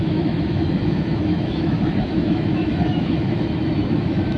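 Steady low noise inside a passenger airliner's cabin in flight: engine and airflow noise heard from a window seat.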